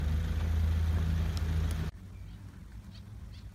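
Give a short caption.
A low, steady engine-like hum that grows a little louder.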